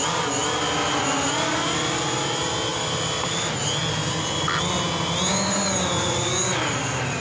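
DJI Mavic Pro quadcopter's propellers whining in flight, the pitch of the whine rising and falling as the motors speed up and slow down.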